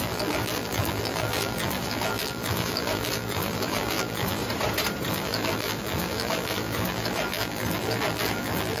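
B400 paper bag making machine running, feeding and forming 80gsm brown kraft paper through its rollers: a steady mechanical din with a sharp click repeating evenly a little more than once a second.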